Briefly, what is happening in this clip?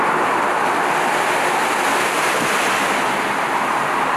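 Waves washing.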